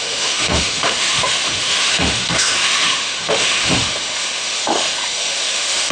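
Diced potato frying with onion, green pepper and tomato in hot oil in a pot: a steady sizzle, with a spoon scraping and knocking against the pot now and then as it is stirred.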